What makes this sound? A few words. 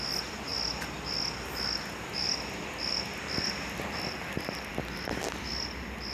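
insect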